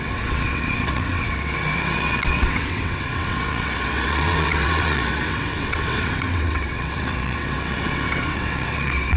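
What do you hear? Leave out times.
ATV engine running as the quad rides a rough trail, its pitch rising and falling with the throttle.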